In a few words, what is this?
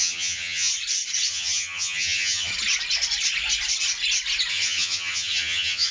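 budgie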